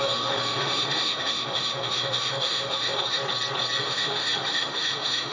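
Milling machine spindle turning a slitting saw with some teeth missing, cutting a slot in a small brass rod. A steady machine hum with a fast, even chatter from the cut.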